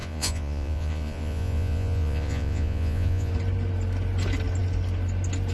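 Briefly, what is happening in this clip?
Excavator's diesel engine running under working load, heard from inside the cab, with a wavering whine and scattered rattles and knocks.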